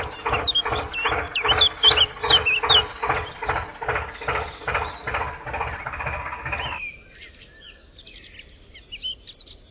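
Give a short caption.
Diesel tractor engine chugging in an even beat, with birds chirping.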